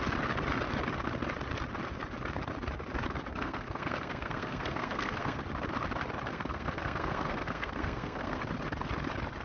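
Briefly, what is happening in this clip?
Road and wind noise of a moving car, with wind buffeting the microphone.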